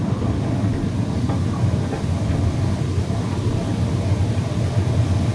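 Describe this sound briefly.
Hot tub water jets running.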